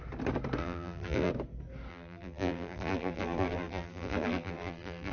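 Hot Wheels Monster Trucks blister packs, plastic bubbles on card, being handled on store display pegs: irregular sharp clicks and clatters, thickest in the second half.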